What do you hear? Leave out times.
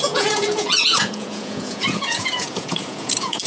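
Glass Mason jar and its metal lid clinking and knocking as they are handled and set down on a paper towel on the counter, fresh out of the sterilizing water.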